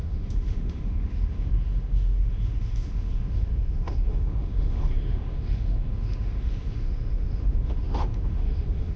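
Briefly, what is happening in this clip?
Outdoor pond-side ambience: many short bird chirps over a steady low rumble.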